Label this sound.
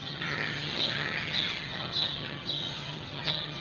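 bird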